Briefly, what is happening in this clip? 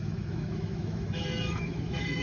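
A steady low motor drone.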